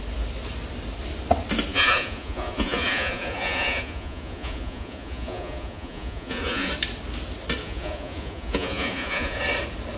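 A spatula stirring and scraping a leafy vegetable stir-fry around an iron pan, in several separate spells of scraping with a few sharp knocks of the spatula against the pan.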